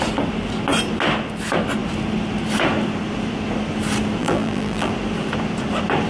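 Chef's knife slicing through an apple and knocking down onto a plastic cutting board: a series of sharp, irregularly spaced knocks, with a faint steady hum behind.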